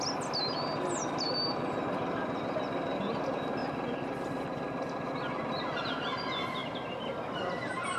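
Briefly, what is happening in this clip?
BR Class 14 diesel-hydraulic shunter running slowly with a steady low engine note as it creeps along the track.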